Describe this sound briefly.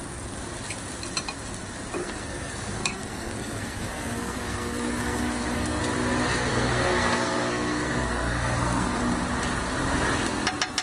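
Cabbage-and-egg toast patties sizzling in oil on a flat griddle, with occasional sharp clicks of a metal spatula against the griddle.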